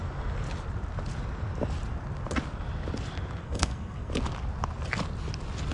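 Footsteps on wet grass and gravel, irregular steps about one to two a second, over a steady low rumble.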